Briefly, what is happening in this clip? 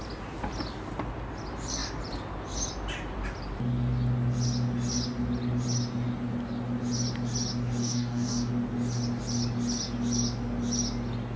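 Small birds chirping, short high notes repeated in quick runs.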